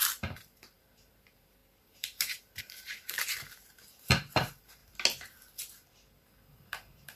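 Double-sided tape being pulled and torn from its roll and pressed onto card, heard as a short scratchy pull at the start followed by scattered faint rustles and clicks of paper and card being handled.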